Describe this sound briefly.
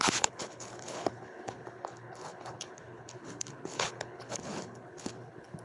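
Pet rat scrabbling on a fabric chair seat right by the microphone.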